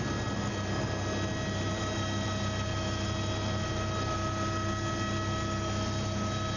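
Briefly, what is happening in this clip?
Eurocopter AS350's Turbomeca Arriel turbine and rotor heard from inside the cabin: a steady drone with a low hum and a high whine.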